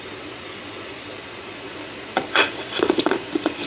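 Clear plastic food-processor bowl being handled: a quick series of sharp clicks and knocks begins about halfway through, after a quiet start.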